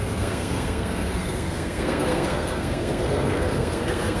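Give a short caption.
Autorack freight cars rolling slowly past, a steady rumble of steel wheels on rail.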